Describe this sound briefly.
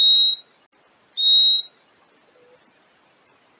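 Purple-throated euphonia (fim-fim) calling: short, clear whistled notes, eight in all, some single and some in quick pairs.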